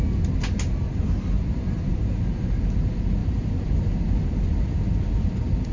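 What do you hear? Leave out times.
Steady low rumble of a jet airliner's engines and airflow, heard from inside the passenger cabin during the descent to land.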